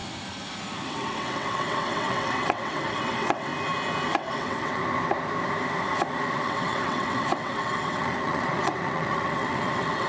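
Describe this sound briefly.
Cleaver blade knocking on a cutting board while slicing ginger.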